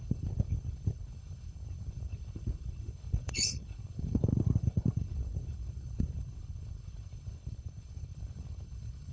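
A steady low rumble that swells louder for about a second near the middle. Just before the swell comes one brief, high chirp from a small caged parrot.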